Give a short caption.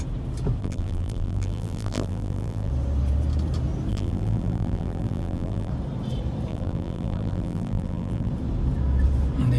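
Steady low rumble of a car's engine and tyres while driving along a town street.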